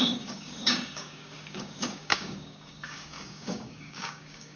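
Light metal clicks and knocks as a steel bandsaw blade is handled into the clamps of a Wood-Mizer BMS250 blade setter, with one sharp click a little past two seconds in.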